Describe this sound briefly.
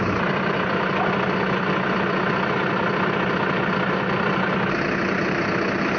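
Engines of a fire engine and other emergency vehicles running steadily, a heavy truck idling. The sound changes abruptly several times.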